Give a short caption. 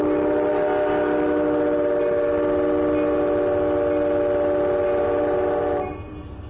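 Amtrak Blue Water passenger train departing.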